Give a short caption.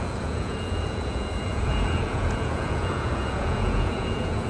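LYAN-1850 solidboard laminating machine running: a steady mechanical rumble and hiss with a thin high whine.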